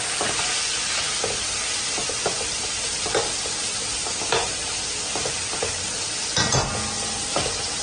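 Cut-up Vienna sausages sizzling in hot oil in a pan, stirred now and then. Several sharp clicks come through the sizzle; the loudest are two close together about seven seconds in.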